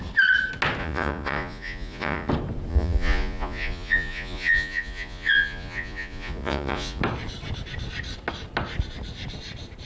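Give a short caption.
Chalk writing on a chalkboard: quick taps and scratching strokes as letters are formed, with short high squeaks now and then.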